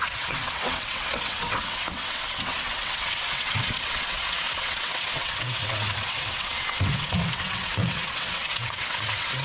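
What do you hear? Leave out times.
Mud crab pieces frying in margarine and garlic in a pan, a steady sizzle, with frequent clicks and a few duller knocks of a utensil stirring against the pan.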